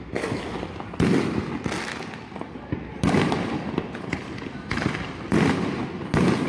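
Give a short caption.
Fireworks going off in quick, irregular succession.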